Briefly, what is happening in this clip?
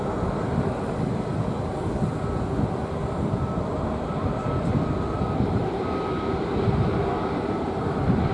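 Steady low rumble of an ATR 72-500's turboprop engines on approach.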